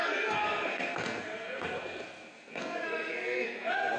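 A basketball bouncing on a gym floor during play, a handful of sharp bounces spaced irregularly, under voices in the hall.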